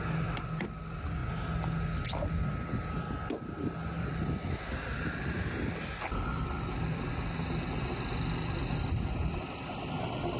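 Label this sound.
fuel filler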